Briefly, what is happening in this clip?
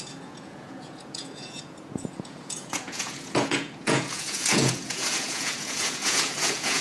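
Steel rods, clamps and fittings of a fixed-angle knife sharpener being handled and fitted together, with scattered metallic clicks and clinks.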